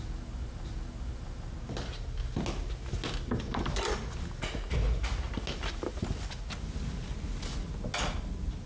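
Footsteps on a hard floor and the knocks and clicks of a heavy push-bar door being opened and let shut, with two sharp clicks, one about three and a half seconds in and one near the end, over a steady low hum.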